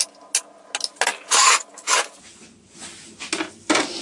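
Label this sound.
drill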